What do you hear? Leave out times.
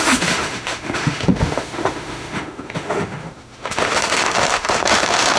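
White packing paper crinkling and rustling in irregular bursts as a paper-wrapped item is lifted out of a cardboard box and handled.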